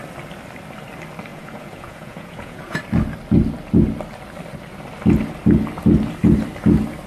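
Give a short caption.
Sandwich pakoras deep-frying in a pan of hot oil, a steady bubbling sizzle.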